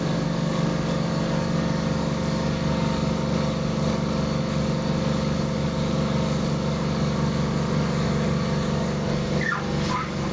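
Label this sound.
locomotive engine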